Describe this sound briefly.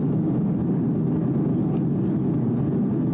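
Steady, loud cabin noise of an Airbus A330-200 airliner in flight, heard from a window seat over the wing: an unbroken rumble of engines and airflow, strongest in the low range, holding an even level throughout.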